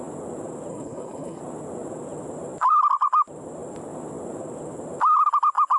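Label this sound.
zebra dove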